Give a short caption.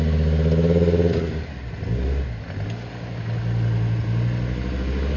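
Off-road 4x4's engine working hard under throttle.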